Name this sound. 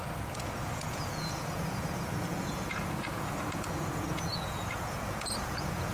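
crossbow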